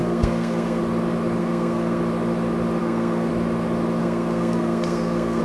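Steady hum of several tones, with a soft low thump about half a second in.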